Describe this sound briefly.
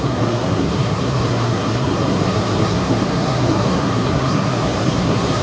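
Carbon brushing (peach-skin finishing) machine running, fabric passing over its brush rollers: a steady mechanical noise with a few faint steady tones in it.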